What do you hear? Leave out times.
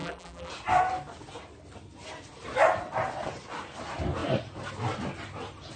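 Dogs barking in excitement as they are leashed for a walk.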